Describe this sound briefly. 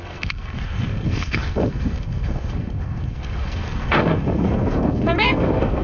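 Horse's hooves on grass under the rider, with wind buffeting the helmet camera's microphone.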